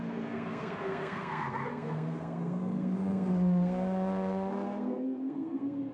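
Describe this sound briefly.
Racing saloon cars, a Lada 2107 among them, running hard on a dirt track. The engine note climbs and drops back again and again as the revs rise and fall.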